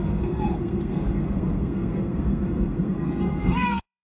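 Steady low cabin rumble of an Airbus A320 airliner taxiing on the ground after landing, heard from a window seat over the wing, with faint voices in the cabin and a brief high rising voice near the end.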